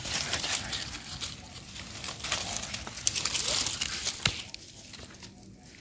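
Rustling and crackling of leaves and dry leaf litter, with a sharp click about four seconds in; quieter toward the end.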